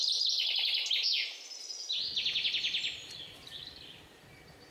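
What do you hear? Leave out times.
Birds chirping and singing in repeated bright phrases.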